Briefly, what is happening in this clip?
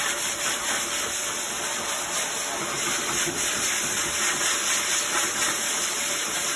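Pet-grooming force dryer blowing a steady, rushing hiss of air through its hose nozzle into a wet dog coat, driving the water out.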